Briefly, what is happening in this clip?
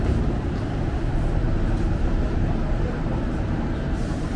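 Steady low rumble inside a commuter train carriage as the train runs.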